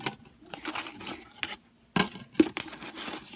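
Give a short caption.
Pringles potato chips crunching and crackling in irregular sharp snaps.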